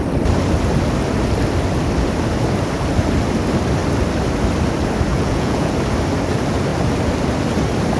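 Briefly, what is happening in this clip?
Fast mountain river rushing through rapids over boulders, a steady rush of churning water.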